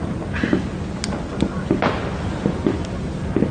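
Distant aerial fireworks going off: a scatter of sharp bangs and small pops at irregular intervals, with one louder bang about one and a half seconds in.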